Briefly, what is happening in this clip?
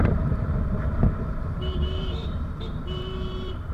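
City street traffic heard from a moving motorcycle: a steady low rumble of engines and road noise.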